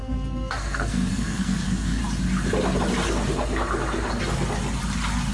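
Water running from a bathroom sink tap, a steady rush that starts about half a second in.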